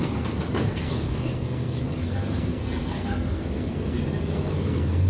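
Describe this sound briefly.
Inside a 2007 New Flyer D40LFR diesel city bus under way: steady engine drone and road noise.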